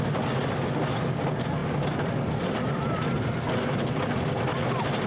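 Steel roller coaster running on its track, a steady loud rumble mixed with wind noise, with a few faint high squeals about halfway through and again near the end.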